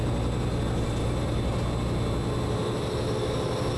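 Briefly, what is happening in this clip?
Interior ride noise of a 2003 New Flyer DE40LF diesel-electric hybrid bus: the Cummins ISB diesel running with a steady low hum under the whine of the Allison EP40 hybrid drive.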